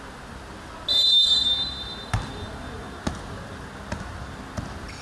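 A referee's whistle gives one shrill blast about a second long. Then a basketball bounces on the wooden gym floor five times, each bounce fainter and coming quicker than the last as the ball settles.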